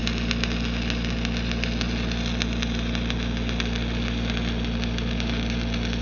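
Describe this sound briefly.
Stick (shielded metal arc) welding on heavy steel pipe: the electrode's arc crackles steadily, over a steady low hum.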